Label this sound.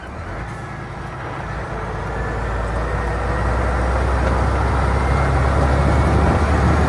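truck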